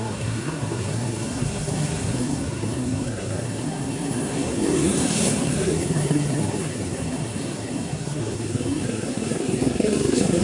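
Street traffic of motor scooters and motorcycles running past, swelling louder twice, about four and a half seconds in and again near the end.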